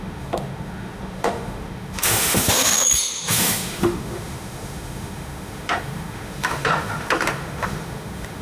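HX-2018 ultrasonic welding machine running a weld cycle: a loud burst of hissing noise with a high steady whine in it, about a second long, a brief break, then a second, shorter burst. Scattered light clicks come before and after.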